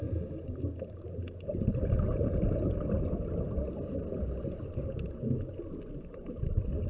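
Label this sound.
scuba bubbles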